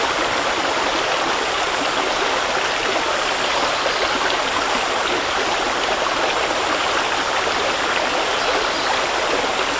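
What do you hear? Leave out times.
Water of a cold spring flowing steadily, an even, unbroken babbling rush.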